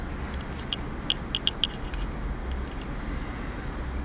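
A few light, sharp clicks, about six in the first two seconds, over a low steady hum, followed by a faint thin high tone lasting a little over a second.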